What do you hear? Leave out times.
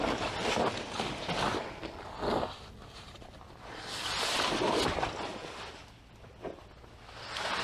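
Nylon fabric of a Clam Voyager pop-up screen shelter rustling and flapping in irregular bursts as the collapsed shelter is pulled open and its panels are pushed out, with a few sharp knocks from the frame and footsteps on gravel.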